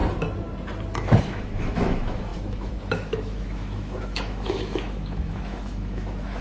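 A fork and spoon clink and scrape against a ceramic bowl, giving several sharp clicks, while flat rice noodles (kwetiau) are slurped and chewed in between.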